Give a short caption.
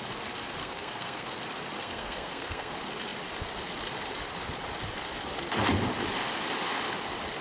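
Steady rush of a small waterfall pouring into a rocky pool.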